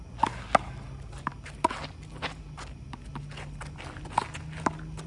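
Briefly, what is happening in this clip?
Handball rally: a rubber handball slapped by gloved hands and smacking off the wall and concrete court in a string of sharp hits.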